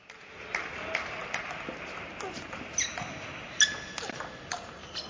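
Table tennis rally: the celluloid ball clicking off the bats and the table in quick, irregular succession, a few times a second, with a few short squeaks among the hits. The loudest hit falls a little before the four-second mark.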